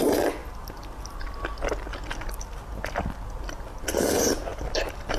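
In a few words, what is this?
eating noodles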